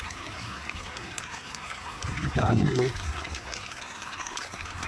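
Muddy rain runoff rushing over stones in a shallow flood across a dirt track, a steady watery rush. About halfway through, a brief voice sound cuts in and is the loudest thing.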